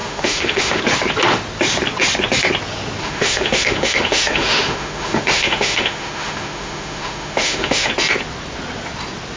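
Pump spray bottle of leave-in conditioner spritzing onto hair: a series of short hissing sprays, in quick groups of two to four with pauses between.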